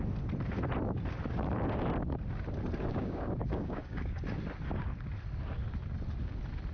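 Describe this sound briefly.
Downhill mountain bike ridden fast down a dirt track, heard from a helmet camera: heavy wind buffeting on the microphone over the rattle and rumble of the bike on rough ground.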